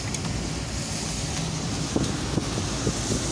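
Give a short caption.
A van driving on a wet mountain road, heard from inside the cabin: a steady engine and road rumble with wind noise on the microphone.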